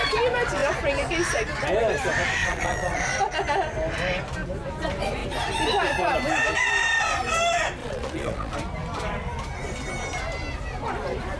Poultry Tent at Devon County Show
Exeter, Devon, UK